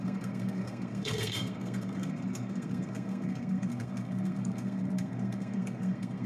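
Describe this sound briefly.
A slotted metal spatula stirring sauced vegetables in a white-coated frying pan: irregular clinks and scrapes of metal against the pan, over a steady low hum.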